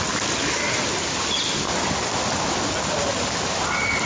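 Heavy monsoon rain falling steadily onto floodwater, an even hiss.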